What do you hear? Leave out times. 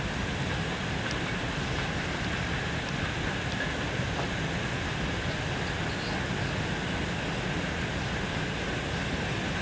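Steady, even rumbling noise of a train running, with no distinct wheel clatter.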